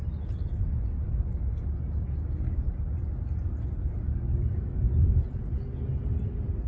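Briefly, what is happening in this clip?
Steady low background rumble with a faint engine drone whose pitch slowly rises and falls.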